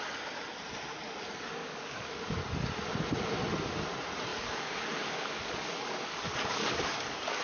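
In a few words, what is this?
ocean waves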